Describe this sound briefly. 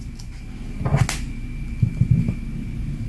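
Sharp clicks from a small Brennenstuhl LED camping lantern being handled.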